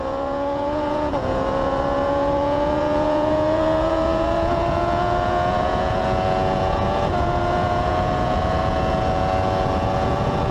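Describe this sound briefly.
Onboard sound of a Formula Predator's PC015 race car's engine driven hard on track.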